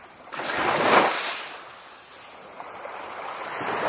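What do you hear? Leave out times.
Ocean waves breaking and sliding up a beach.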